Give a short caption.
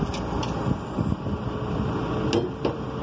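Steady low background rumble with a few sharp clicks.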